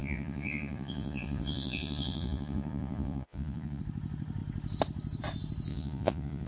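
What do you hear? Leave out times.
Small birds chirping in short falling calls over a steady low motor-like hum.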